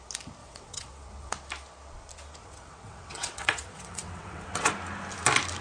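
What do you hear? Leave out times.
Plastic K'nex rods and connectors being handled and snapped together: irregular sharp clicks throughout.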